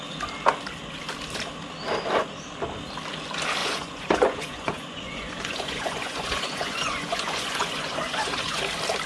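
Soapy water sloshing and dribbling in a plastic basin as a puppy is washed by hand, with a few short, sharper splashes about a half, two and four seconds in.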